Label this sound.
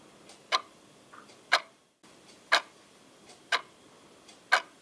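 clock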